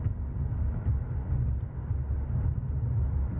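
Steady low rumble of a moving car, heard from inside the cabin: road and engine noise.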